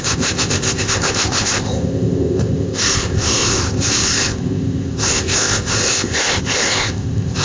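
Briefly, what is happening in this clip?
Felt-tip marker scrubbing back and forth on canvas as a drawing is coloured in.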